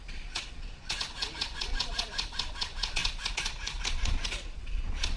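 Airsoft rifles firing: a couple of single shots, then a long run of rapid full-auto shots at about eight to ten a second that breaks off shortly before the end.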